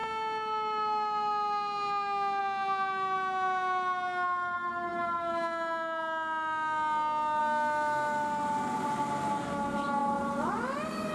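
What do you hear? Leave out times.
Fire truck's mechanical siren wound up.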